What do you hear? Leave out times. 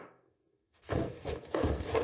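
A cardboard box being handled as a hand reaches inside it.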